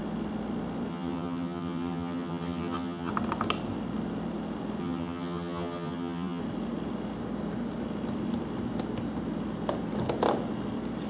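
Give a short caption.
Keys on an HP dv6z-7000 laptop keyboard being pressed.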